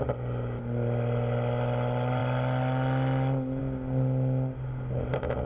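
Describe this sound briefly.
Modified BMW Z4's exhaust as it drives hard.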